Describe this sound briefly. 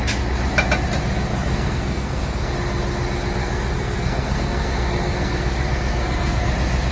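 Diesel engine of a Wirtgen W1900 cold milling machine running steadily at idle, with a low, even drone.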